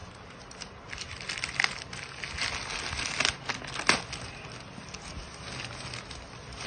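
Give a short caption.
Plastic courier mailer bag crinkling and tearing as it is ripped open by hand, a dense run of sharp rustles and rips.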